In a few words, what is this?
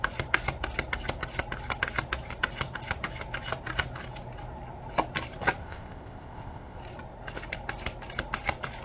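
playing cards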